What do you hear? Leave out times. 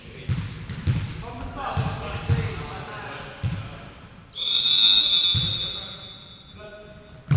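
Volleyball play echoing in a sports hall: ball hits and footfalls, with players calling out.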